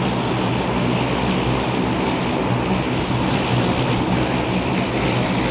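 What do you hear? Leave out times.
Dash 8 Q400's two Pratt & Whitney Canada PW150A turboprop engines idling steadily, with a low hum from the turning propellers. Wind noise on the microphone.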